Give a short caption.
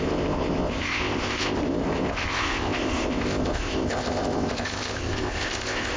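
Mountain bike riding along a dirt and gravel track: tyres rolling and crunching over the ground with small clicks and rattles, and wind noise on the microphone.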